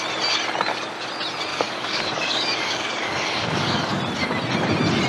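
Seabirds feeding over the fish give many short, high, wavering calls above a steady wash of water and wind. A low rumble builds in over the last couple of seconds.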